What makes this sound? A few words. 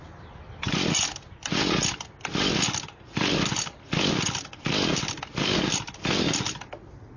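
recoil starter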